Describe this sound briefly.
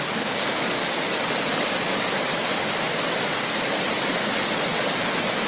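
Mountain stream rushing and splashing over boulders in a small whitewater cascade, a steady, unbroken hiss of moving water.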